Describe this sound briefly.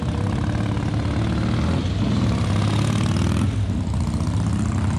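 Motorcycles, several of them classic bikes, riding past one after another, each engine note rising and falling as it goes by, over a steady low engine hum.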